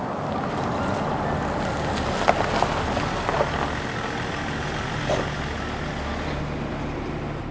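A BMW X5 SUV rolling slowly over paving stones and pulling up, its engine running with tyre noise, and a few short clicks and crunches from the tyres about halfway through.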